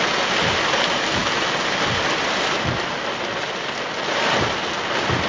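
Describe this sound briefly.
Heavy rain hissing.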